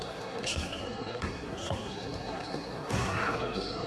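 A basketball bouncing on a hardwood gym floor, several separate bounces, over background chatter in a large echoing gym, with short high squeaks in between.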